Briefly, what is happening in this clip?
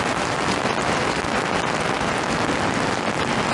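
Steady rain falling, with many close drops ticking on a nearby surface.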